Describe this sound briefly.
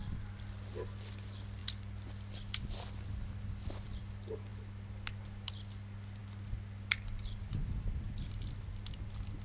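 Hand pruning shears snipping branches: scattered sharp clicks and snaps, some in a quick run of several, over a steady low hum.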